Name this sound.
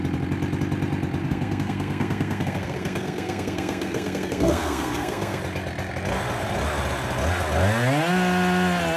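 chainsaw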